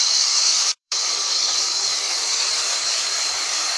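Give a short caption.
Sawmill band saw running as a crooked log is pushed through it and ripped into planks: a loud, steady, high hiss of blade through wood.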